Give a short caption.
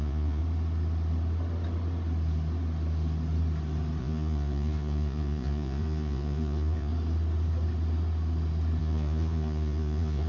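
Bobcat 334 mini excavator's diesel engine running steadily as the machine digs in a gravel pile. A higher tone rises over the engine and drops away again several times as the machine is worked.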